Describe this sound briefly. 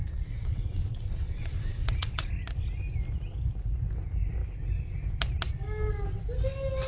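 Irregular sharp clicks and crackles over a steady low rumble, from gloved hands handling and pressing raw chicken pieces into breadcrumbs on a plate.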